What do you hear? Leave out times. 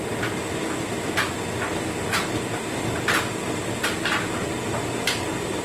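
Hotpoint Ultima S Line tumble dryer running a cottons cycle: a steady hum from the turning drum and fan.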